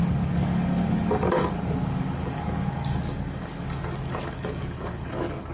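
Homemade cleaning liquid pouring from a plastic bottle through a plastic funnel into a plastic bottle as it fills, with a single sharp knock about one and a half seconds in.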